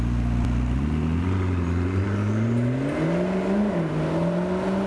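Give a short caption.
McLaren MP4-12C's twin-turbo V8 running at low speed.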